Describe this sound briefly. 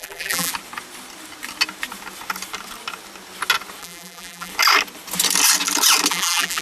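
Table saw ripping a thin strip of hardwood.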